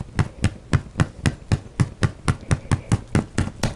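Keys on a mobile phone's keypad being pressed one after another, a steady run of sharp clicks about four a second as a phone number is typed in.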